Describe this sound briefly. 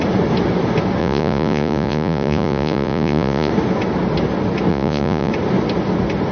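Steady wind noise of a blizzard, with faint ticking through it.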